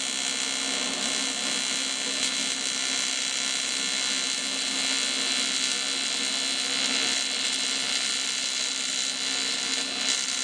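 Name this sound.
TIG welder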